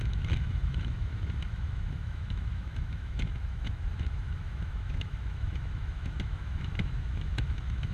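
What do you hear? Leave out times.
Wind buffeting over the open cockpit of a 2004 BMW Z4 roadster driven with its top down, a steady low rush mixed with road noise.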